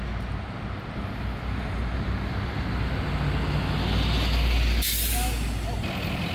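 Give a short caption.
Road traffic with a heavy vehicle's low engine noise building.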